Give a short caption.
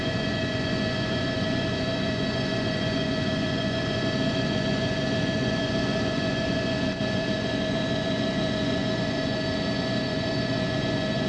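Helicopter in flight heard from inside the cabin: steady engine and rotor noise with a constant high whine made of several steady tones.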